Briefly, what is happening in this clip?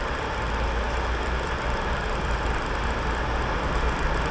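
Steady road noise from a car's tyres on wet tarmac and its engine, heard from inside the cabin.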